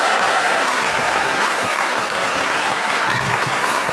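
Audience applauding, the applause dying down gradually.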